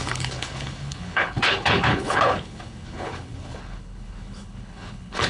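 Chiropractic adjustments: a quick run of four or five sharp cracks and knocks about one and a half seconds in, then two more near the end as the neck is adjusted.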